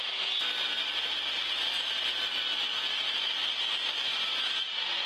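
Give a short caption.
Portable jobsite table saw running steadily, its blade ripping a long board lengthwise.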